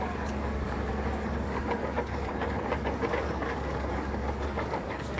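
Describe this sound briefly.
Shantui crawler bulldozer's diesel engine running steadily under load, with the clatter of its steel tracks.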